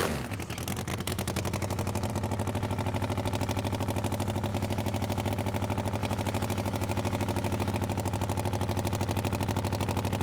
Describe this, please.
Soundscapes > Other
Wildcards Drag Race 2025